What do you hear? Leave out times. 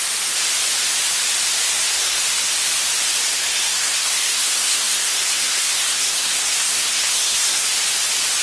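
Steady, unbroken static hiss, brightest in the high range, with nothing else standing out.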